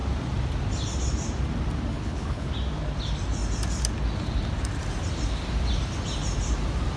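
Small birds chirping in short bursts again and again in the background over a steady low rumble, with one sharp click about three and a half seconds in.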